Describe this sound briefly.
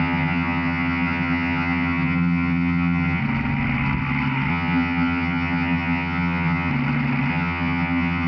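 Tricopter's three electric motors and propellers whirring steadily in flight, heard from the camera on board, with the tones wavering slightly in pitch as the throttle changes.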